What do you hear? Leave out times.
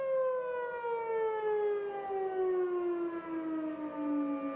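Several outdoor storm warning sirens, among them a newly installed Federal Signal Thunderbolt, sounding at once in overlapping tones.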